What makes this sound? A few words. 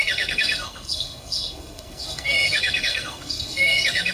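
bird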